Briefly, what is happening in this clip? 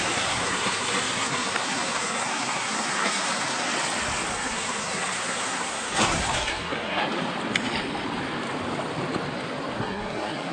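Shallow creek water running and splashing over rocks and a small cascade, a steady hiss.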